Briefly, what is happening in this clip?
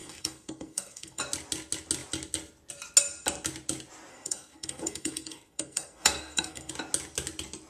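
A spatula stirring thick batter in a glass mixing bowl, scraping and clicking against the glass in quick strokes with short pauses, working the lumps out of the mix.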